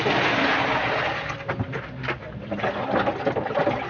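Water poured from a plastic bucket into a plastic basin, a strong gush that starts suddenly and lasts under two seconds. Then hands slosh and splash in the basin water, rinsing a snakehead fish.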